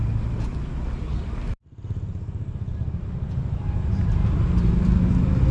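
Street traffic noise: a steady low engine hum from motor vehicles. It cuts out abruptly about one and a half seconds in, then a steady engine hum builds up again toward the end.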